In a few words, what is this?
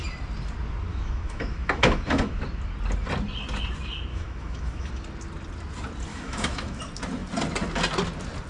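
hose water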